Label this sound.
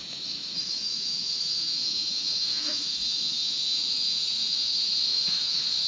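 insects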